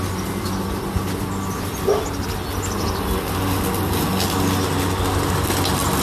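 Walk-behind lawn mower running with a steady hum, slowly getting louder as it is pushed closer.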